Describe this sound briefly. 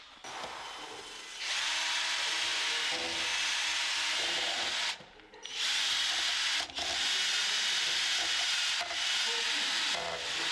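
Scratchy scraping of a wire brush on a rusty cast-iron brake caliper.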